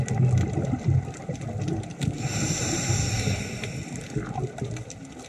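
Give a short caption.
Scuba diver breathing through a regulator underwater: a short hissing inhale.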